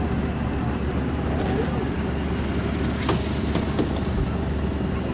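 Custom Coasters International wooden roller coaster train rumbling slowly on its track near the end of the ride. A sudden hiss of air about three seconds in fades over half a second, amid a few light clanks.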